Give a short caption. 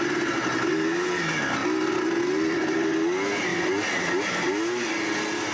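Yamaha Blaster's freshly rebuilt 195cc two-stroke single-cylinder engine running under way, its pitch rising and falling several times as the throttle is opened and closed, steadier in between.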